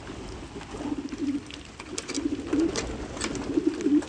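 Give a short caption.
Pigeons cooing, several warbling coo phrases one after another.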